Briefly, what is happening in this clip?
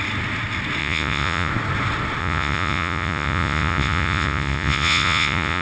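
Wind rushing over the camera's microphone during a downhill ski run, with skis hissing on packed snow and a few brief louder scrapes now and then.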